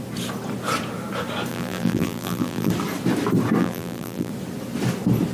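Chocolate and black Labradors play-wrestling: short, low dog noises and scuffling on carpet, coming in irregular bursts that are loudest a little after the middle and again near the end.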